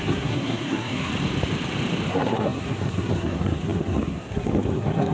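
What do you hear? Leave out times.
Road and wind noise heard from a moving vehicle at highway speed: a steady rushing with gusty surges from wind on the microphone, over tyre and engine rumble.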